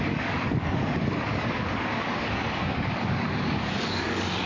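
Steady road traffic noise, with wind buffeting the microphone.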